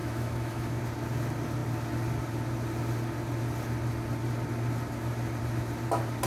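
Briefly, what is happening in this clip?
A steady machine hum.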